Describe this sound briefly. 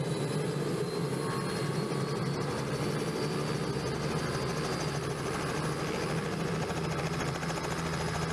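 Robinson R66 helicopter running on the ground with its main rotor turning, powered by its Rolls-Royce RR300 turboshaft.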